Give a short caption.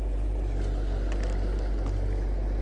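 Small outboard motor running steadily at trolling speed, a low even drone.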